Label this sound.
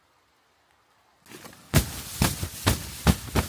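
camping stove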